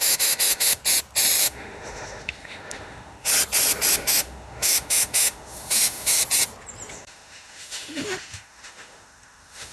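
Aerosol can of mass airflow sensor cleaner sprayed in short, quick hissing bursts into a throttle body to wash off carbon build-up. The bursts come in four clusters, with a longer spray about a second in, and fall quiet for the last few seconds.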